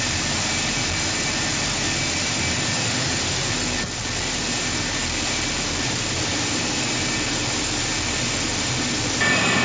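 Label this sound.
jet engine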